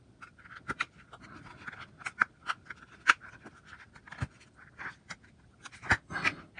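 Fingers prying and pushing the rubbery TPU layer of a ULAK Knox Armor iPod case over its hard plastic shell, giving scattered small clicks and scrapes.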